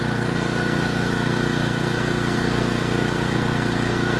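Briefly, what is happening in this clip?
Small engine running steadily at constant speed, with a steady high whine on top.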